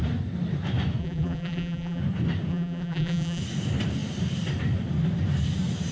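Keikyu 1000-series electric train running at speed, heard from just behind the driver's cab: a steady rumble of wheels on rail with occasional clicks over rail joints. About halfway through, a thin high squeal from the wheels joins on the curve.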